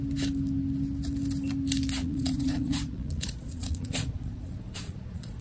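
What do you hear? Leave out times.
Scissors snipping through a thick folded stack of paper.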